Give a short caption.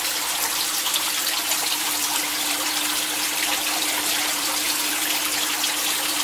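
Recirculating water in an aquaponics system running and splashing into a fish tank, with a steady hum underneath.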